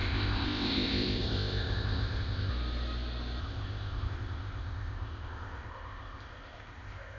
湖西村, Huxi Township - on the Road
In the street, Close to schools, Traffic Sound, Came the voice of the school orchestra
Husi Township, 202縣道, 21 October 2014, ~13:00